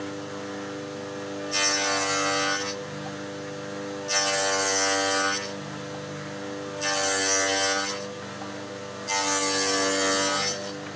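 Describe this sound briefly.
Spindle moulder (wood shaper) running with a steady hum.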